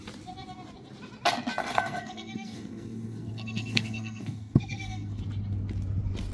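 Livestock bleating several times in wavering calls, with a loud rush of noise about one and a half seconds in and two sharp clicks later on. A low steady hum comes in about halfway through.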